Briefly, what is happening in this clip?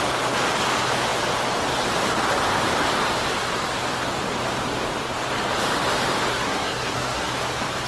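Small ocean waves breaking and washing up a sandy beach.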